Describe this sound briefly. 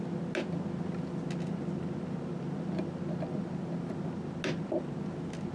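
Diagonal side cutters snipping the excess leads of a newly soldered capacitor on a circuit board.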